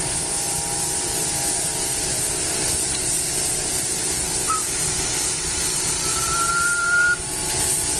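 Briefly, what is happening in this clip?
Live-steam scale model of a Monon Mountain-type (4-8-2) locomotive hissing steadily as steam escapes from the engine.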